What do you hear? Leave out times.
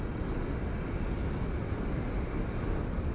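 Steady rush of a motorcycle ride at speed: wind and road noise with the engine running underneath, heard from the rider's microphone.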